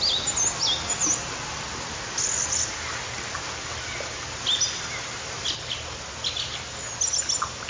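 Small birds chirping: short, high calls and quick pitch sweeps, scattered through, over a steady low background noise.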